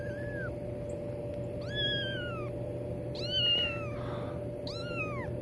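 Very young kittens meowing: four thin, high calls, each rising then falling in pitch, the first faint and the loudest about three and a half seconds in.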